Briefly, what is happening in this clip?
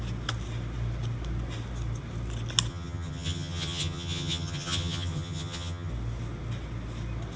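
Scissors cutting through a thin paper journal card.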